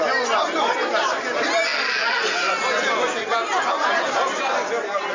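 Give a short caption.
Crowd of guests chatting, many voices talking over one another at a steady level.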